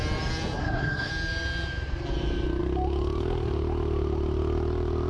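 Dirt bike engine running at high revs, its note holding steady through the second half. A siren's long wail overlaps it for the first half and ends about two and a half seconds in.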